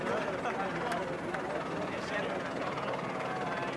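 A man speaking with other voices around him, over a steady droning background.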